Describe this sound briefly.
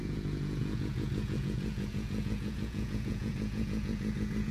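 2008 Kawasaki Z750's inline-four engine idling steadily through an Akrapovic carbon slip-on exhaust.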